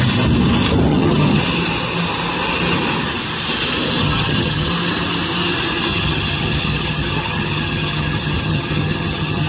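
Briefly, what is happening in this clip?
CNC oxy-fuel cutting torch hissing steadily as it cuts through thick steel plate.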